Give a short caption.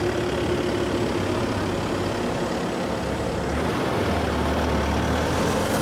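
Skid steer's diesel engine running, with its load changing.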